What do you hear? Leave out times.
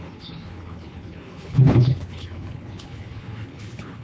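Golden retriever panting.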